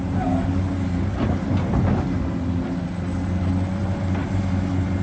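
Caterpillar 365C hydraulic excavator's diesel engine running steadily under load while it digs, with scattered knocks and clatter between about one and two seconds in.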